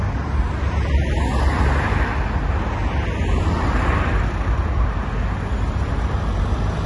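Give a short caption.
Road traffic: a line of cars and vans driving past one after another in a steady stream.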